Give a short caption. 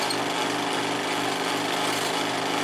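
16mm film projector running: a steady, rapid mechanical clatter as the film is pulled through the gate, with a constant motor hum under it.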